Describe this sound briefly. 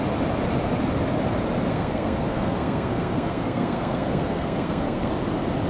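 Fast river water rushing over rock ledges in rapids and a small waterfall: a steady, loud, even rushing noise.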